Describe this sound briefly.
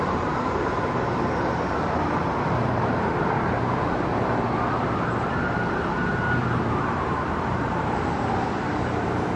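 An emergency vehicle siren wailing.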